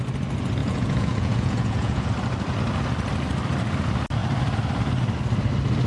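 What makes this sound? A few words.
motorcycle engine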